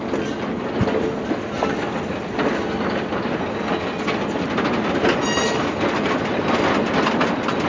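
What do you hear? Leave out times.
Passenger train cars rolling past on the rails, with steel wheels clacking and knocking over the track.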